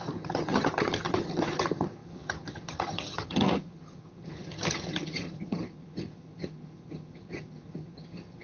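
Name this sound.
snack bag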